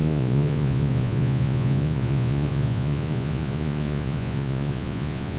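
Steady low drone of a distant engine, weakening about three and a half seconds in, over the constant rush of the river rapids.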